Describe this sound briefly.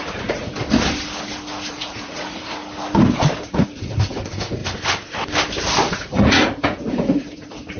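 Fast, sped-up strokes of a squeegee scraping foamy water across a wet rug.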